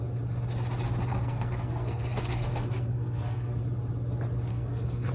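A paintbrush's bristles scratching and scrubbing through acrylic paint for about two and a half seconds, starting about half a second in, with a few fainter brush scratches later. A steady low electrical hum runs underneath.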